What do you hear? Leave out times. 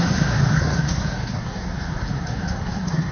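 Small motorbikes riding past on a road.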